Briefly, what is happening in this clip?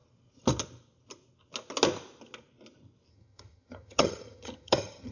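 Key-lockable metal latches on the side of an EG4 18kPV inverter's front cover being unlocked and flipped open.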